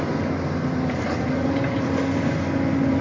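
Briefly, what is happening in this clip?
Tracked excavator's diesel engine running steadily under load as its bucket works in a muddy trench.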